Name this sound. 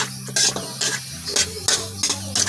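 wok stirring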